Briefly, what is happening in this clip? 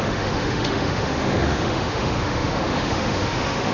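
Steady outdoor ambience.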